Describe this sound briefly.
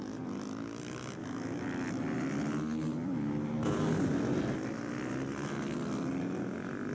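Supermoto motorcycle engines revving hard and easing off as the bikes accelerate, shift and brake through the course, the pitch climbing and dropping again over and over.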